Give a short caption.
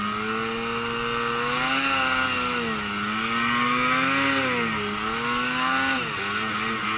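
Snowmobile engine under way, revving up and down over and over with the throttle, with a rush of wind and snow noise.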